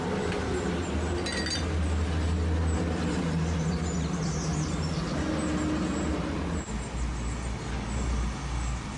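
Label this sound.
ambience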